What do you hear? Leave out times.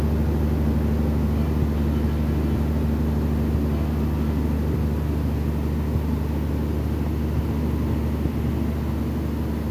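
Diesel engine of a standing passenger train idling with a steady low hum.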